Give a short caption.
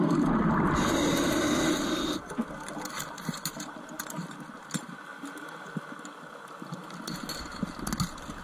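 Diver's breathing heard underwater.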